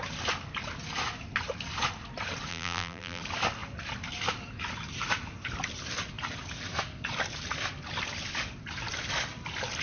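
Hands splashing and sloshing through shallow muddy water: a run of quick, irregular splashes, two or three a second, from groping through the mud by hand for fish.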